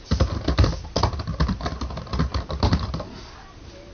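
Typing on a laptop keyboard: a quick, irregular run of key clicks that stops about three seconds in.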